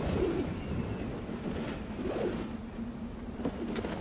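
A dove cooing softly twice, once near the start and again a little past the middle, over a faint breeze.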